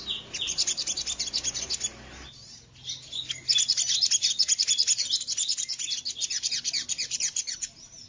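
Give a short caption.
Sogon (sogok ontong, little spiderhunter) bird singing in long bursts of rapid, high-pitched chattering trills, broken by short pauses.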